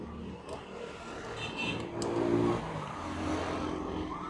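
A motor vehicle engine running, its pitch shifting up and down, with a few short light clicks over it.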